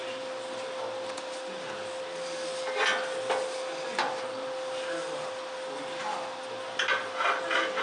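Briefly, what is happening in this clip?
A steady hum throughout.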